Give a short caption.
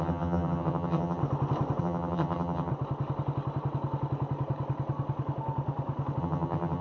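Suzuki Volty's air-cooled 250 cc single-cylinder engine, heard from the rider's seat.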